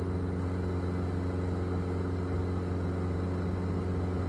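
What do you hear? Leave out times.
Diamond DA40's piston engine and propeller heard from inside the cockpit, running at low power.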